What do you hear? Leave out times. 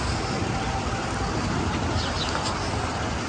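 City street sound: a steady hum of traffic.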